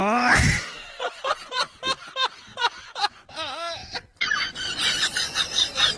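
A man's voice holds a note and slides upward, then breaks into several seconds of bursts of laughter.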